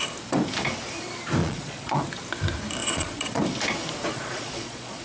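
Clausing lathe carriage being stroked back and forth to slot a keyway, thunking against the carriage stop about once a second as the tool shaves the zinc handwheel's bore on each pass.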